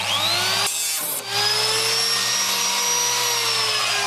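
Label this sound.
power tool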